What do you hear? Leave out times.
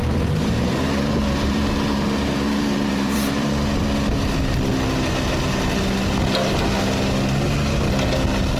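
Bobcat 120 mini excavator's small engine running at high revs.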